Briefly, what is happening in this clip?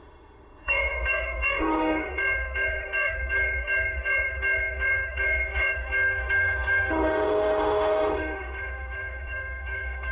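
Norfolk Southern diesel freight locomotive sounding its horn in four blasts.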